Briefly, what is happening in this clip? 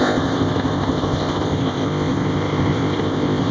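Honda Rincon ATV engine running steadily at low throttle as the quad churns through mud.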